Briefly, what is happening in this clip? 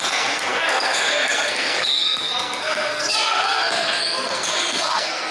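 Live basketball game sound in a large echoing gym: a basketball being dribbled on the hardwood court, short high sneaker squeaks, and indistinct voices of players and spectators calling out.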